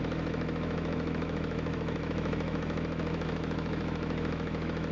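Kubota D722 three-cylinder diesel engine of a TG1860 ride-on tractor running at a steady speed.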